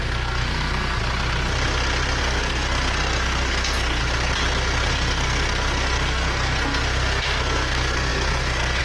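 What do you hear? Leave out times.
TYM 574 tractor's diesel engine running steadily.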